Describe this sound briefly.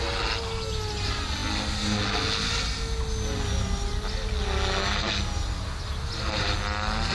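Radio-controlled model airplane's motor whining faintly overhead, its pitch wavering up and down as the plane manoeuvres and passes, over a low rumble of wind on the microphone.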